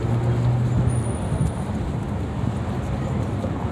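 A car engine running with a low steady hum that stops a little over a second in, over a steady wash of outdoor traffic-like noise.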